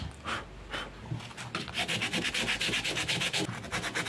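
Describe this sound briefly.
Electric drill with a countersink bit drilling into birch plywood: after a few knocks of boards being handled.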